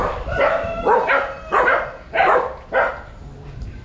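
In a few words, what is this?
dog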